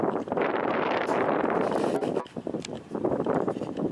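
Wind buffeting the microphone, easing off about two and a half seconds in.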